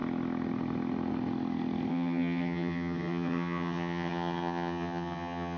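Ford Mustang EcoBoost's turbocharged four-cylinder engine idling steadily through the quad exhaust, a couple of seconds after a cold start.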